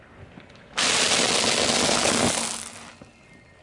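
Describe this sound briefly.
A car tyre rolling over and crushing things in turn, three separate bursts of crunching and cracking.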